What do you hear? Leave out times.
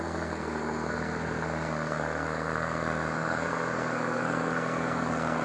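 Heavy log truck's diesel engine running steadily while hauling a load of logs heavy enough to lift the front wheels off the ground.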